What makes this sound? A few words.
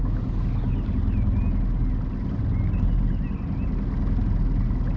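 boat motor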